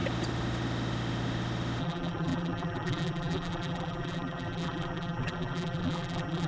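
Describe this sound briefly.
Vertical milling machine running.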